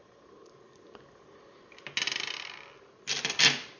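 Polished tumbled stones clinking against one another as a hand sorts through them: a quick, fading rattle about two seconds in, then a few sharper clicks near the end.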